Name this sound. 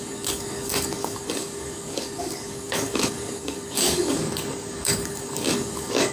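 chewing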